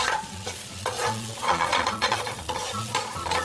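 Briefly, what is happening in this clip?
Minced garlic, ginger and chopped shallots sizzling in hot oil in a wok while being sautéed to release their aroma. A metal ladle scrapes and clicks against the wok again and again as they are stirred.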